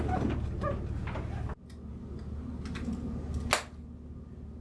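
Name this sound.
earbuds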